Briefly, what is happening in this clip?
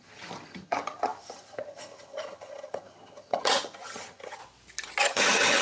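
Handling clicks and knocks as a belt is fitted on a 1x30 belt sander.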